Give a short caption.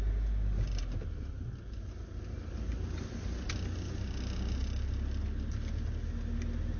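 Vehicle driving slowly, heard from inside the cab: a steady deep rumble of engine and road, with a few light clicks or rattles now and then.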